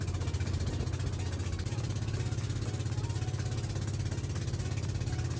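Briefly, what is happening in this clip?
Motorized outrigger boat's engine running steadily under way, a continuous low throb.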